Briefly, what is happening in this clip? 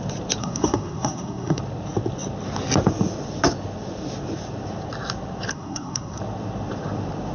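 Scattered small clicks, taps and scratches of hands handling a radio-controlled buggy's plastic parts and motor wiring, over a low steady hiss.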